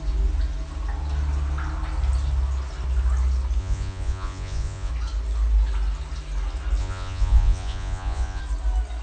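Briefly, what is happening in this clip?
Water dripping and lightly splashing in a jar pond of young catfish, over a steady low hum.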